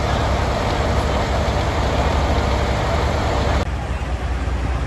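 Big-rig diesel engines running, a steady low rumble under a dense haze of noise. A sudden cut a little over three and a half seconds in switches to a similar, duller rumble.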